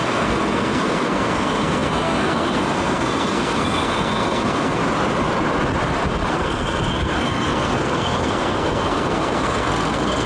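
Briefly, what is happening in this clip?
Airbus A320-family twin-jet airliner climbing out after takeoff, its engines at high thrust making a loud, steady jet noise.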